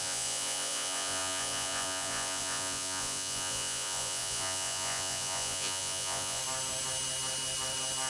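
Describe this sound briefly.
Electric random orbital sander running steadily with its round pad rubbing on a wooden surface: an even motor whine over a rasping hiss.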